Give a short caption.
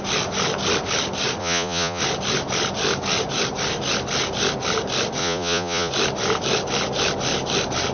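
Pine bow drill being worked: rapid, even back-and-forth strokes of the bow.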